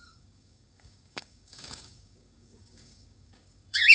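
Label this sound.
cockatiel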